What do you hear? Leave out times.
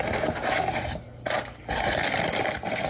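Takeout bag and paper food wrappers rustling and crinkling close up as food is taken out and unwrapped. The sound comes in loud spells.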